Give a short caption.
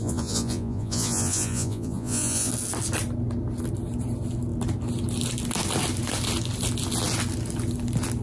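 Opening a long cardboard kit box by hand: tape being slit and torn, cardboard scraping, and plastic wrap crinkling, broken by scattered sharp taps and knocks as the box is handled and the rolled canvas is pulled out.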